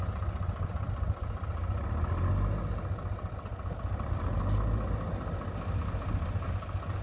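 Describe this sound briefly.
Diesel engines of a JCB 3DX backhoe loader and a Sonalika tractor running steadily with a low rumble while the loader works.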